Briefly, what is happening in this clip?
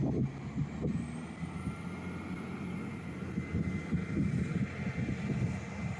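Stadler Citylink tram-train pulling away and accelerating.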